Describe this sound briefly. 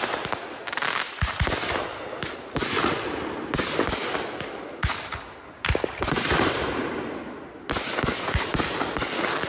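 Consumer aerial fireworks going off: many sharp bangs of shells bursting in quick succession, with crackling between them, in volleys that break off abruptly a few times.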